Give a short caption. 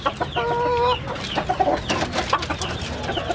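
Caged chickens clucking and calling.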